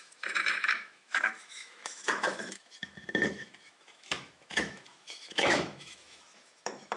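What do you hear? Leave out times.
Hand-handling noises of workshop parts: irregular knocks, clinks and rubbing as a small aluminium pulley comes out of a metal vise and a nut is turned down by hand onto a wooden pulley on a steel spindle.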